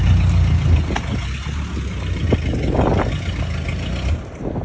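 Engine of the machine pulling on the tree's rope, running steadily and dropping off sharply about three-quarters of the way through. Two sharp clicks are heard in the first half.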